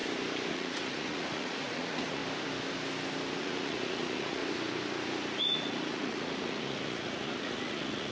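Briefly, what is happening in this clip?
A steady low hum made of several held pitches.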